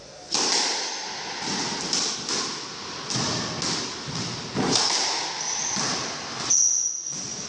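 Squash rally: a run of sharp smacks, about one a second, as the ball is struck by the rackets and hits the court walls, with short high sneaker squeaks on the wooden floor in the second half.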